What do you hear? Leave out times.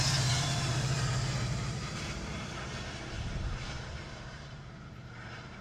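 Union Pacific autorack freight train rolling past: a steady rumble and rattle of steel wheels on rail.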